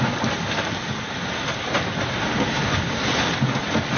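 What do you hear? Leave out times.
Strong wind and a rough sea around a small wooden fishing boat, with gusts buffeting the microphone and scattered sharp taps.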